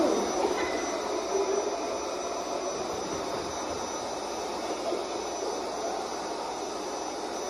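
Handheld electric air pump running steadily, blowing air into a vinyl inflatable pool, with a faint high whine over the rush of air.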